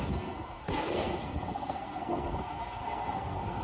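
Two loud gunshots just under a second apart, one at the start and one just before the one-second mark, each trailing off in an echo. A steady background hum follows.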